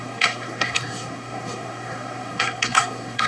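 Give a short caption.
Keystrokes on a computer keyboard: a few scattered presses.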